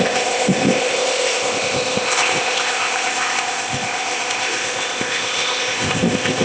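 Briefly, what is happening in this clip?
Water splashing as a large dog paws and bites at a pool bubbler jet in shallow water, over the jet's steady spray and a constant hum.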